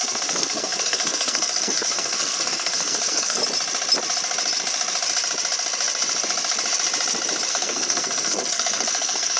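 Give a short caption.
Small engine of a walk-behind power tiller running steadily under load while its rotary tines churn through grassy soil.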